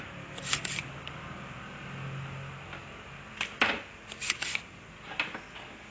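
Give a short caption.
Spring-loaded desoldering pump being cocked and fired to suck solder off a potentiometer's pins on an amplifier circuit board.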